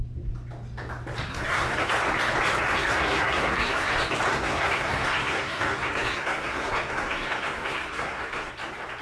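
Audience applauding at the end of a performance, starting about half a second in, swelling quickly and then slowly dying away near the end.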